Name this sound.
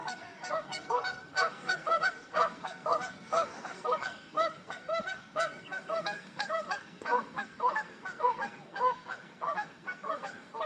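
goose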